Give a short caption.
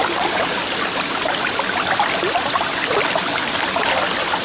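Aquarium water trickling and bubbling steadily, with many small, irregular plinks.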